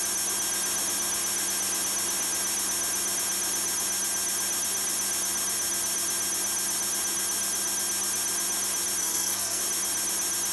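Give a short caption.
A steady high whine and hum over a layer of hiss, held without change throughout, like a turbine engine or an electrical whine on the audio feed.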